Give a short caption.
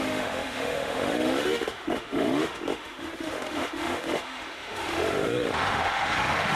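Enduro dirt bike engines revving hard in short bursts, the pitch climbing and falling again and again as the throttle is worked, under load on steep, rocky climbs.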